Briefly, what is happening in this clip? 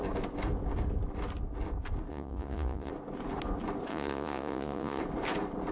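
Packaging conveyor running under a Hitachi inkjet date coder: a steady machine hum with irregular sharp clicks and ticks.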